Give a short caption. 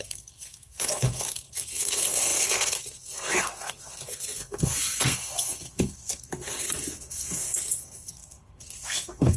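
Clear plastic stretch wrap crinkling around a cardboard box as it is handled and turned over, with a series of sharp knocks of the box on the desk.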